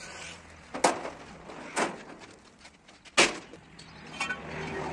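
Three heavy knocks, each with a short ringing tail, the first and third the loudest. A steady hum builds near the end.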